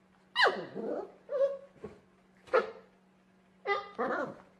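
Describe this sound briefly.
Puppy barking at its own reflection in a mirror: about six short, high yips, the first sliding down in pitch.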